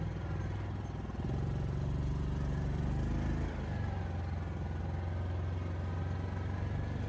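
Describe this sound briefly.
Engine of a small utility vehicle running steadily while driving.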